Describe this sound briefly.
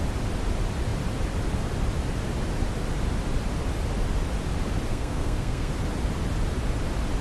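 Brown noise: a steady, even rushing hiss, deep and heavy in the bass and falling away toward the treble, with no change throughout.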